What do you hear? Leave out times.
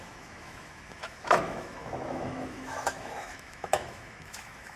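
Stainless-steel cookware clinking and knocking as a conical chinois strainer and saucepans are handled and set down.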